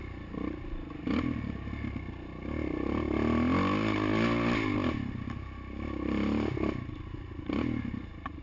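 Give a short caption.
Quad bike engine revving in surges and easing off as it rides a rough dirt trail, with the machine rattling and clattering over bumps.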